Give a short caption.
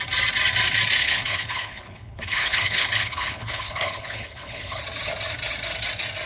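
Manual push reel mower cutting grass, its blades running with a steady scraping rattle that grows louder as it comes close.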